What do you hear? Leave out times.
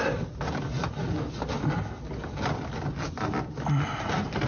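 Corrugated plastic wire loom crinkling and scraping in irregular bursts as it is pulled and pushed by hand through a truck's frame.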